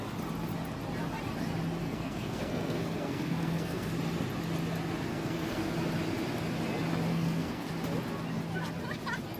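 A subway train running, heard from inside a crowded carriage: a steady low hum that briefly drops out a few times, over a continuous rumble, with passengers' voices murmuring.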